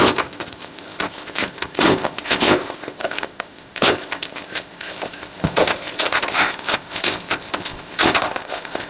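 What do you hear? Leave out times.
Irregular clicks, taps and knocks of the sheet-metal and plastic front panel of a gas dryer being handled and pried apart.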